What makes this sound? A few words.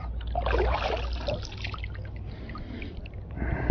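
fish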